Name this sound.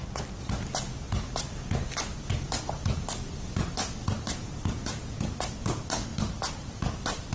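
football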